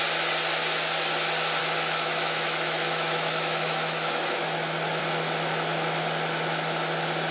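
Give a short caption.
Van engine held at steady high revs in a burnout, its rear tyres spinning against the ground.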